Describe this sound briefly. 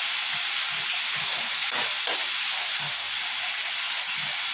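Chicken pieces frying in oil in a stainless steel wok over a gas burner: a steady sizzle with scattered pops and crackles.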